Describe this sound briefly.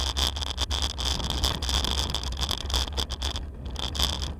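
Bicycle rattling in quick clicks as it rolls over stone paving and cobblestones, over a steady rumble of wind on the microphone.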